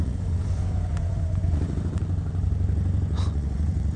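Harley-Davidson V-twin motorcycle engine running steadily at low revs as the bike rolls slowly, a loud, even, pulsing rumble with a few faint ticks.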